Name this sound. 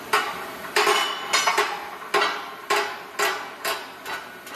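torch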